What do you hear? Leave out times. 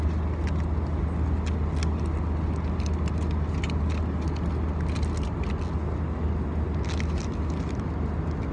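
Steady low rumble of engine and travel noise inside a vehicle's cabin, with a few light clicks and rustles now and then.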